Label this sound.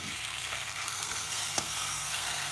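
frying food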